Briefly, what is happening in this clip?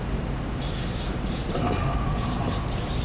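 Felt-tip marker writing on a whiteboard: several groups of short, quiet scratchy strokes as letters are written out one after another.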